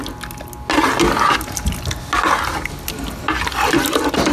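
A spoon stirring shrimp in tomato sauce in a cooking pot, with several sharp knocks and scrapes of the spoon against the pot after about the first second.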